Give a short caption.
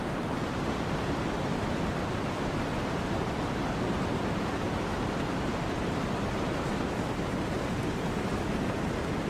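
Heavy rain pouring down steadily, a dense, even hiss with no let-up.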